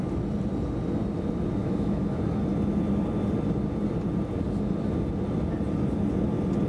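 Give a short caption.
Cabin sound of an Airbus A320's CFM56 turbofans on final approach: a steady drone with a held whine.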